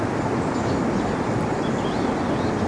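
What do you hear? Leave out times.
Steady outdoor ambience of flowing river water.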